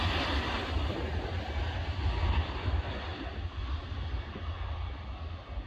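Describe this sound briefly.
Jet engines of an easyJet Airbus A320-family airliner at takeoff power on the takeoff roll.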